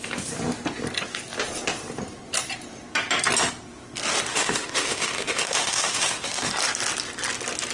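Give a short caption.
Crinkling and rustling as hands handle packaging.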